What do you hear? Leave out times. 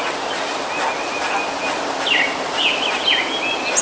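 Swarm of bees buzzing steadily in a flowering holly tree, a dense continuous hum. Birds chirp over it in short falling notes, in clusters.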